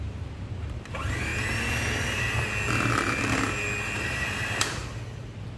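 Electric hand mixer starts about a second in and runs with a steady whine as its beaters work melted margarine into cake batter, then cuts off suddenly with a click near the end.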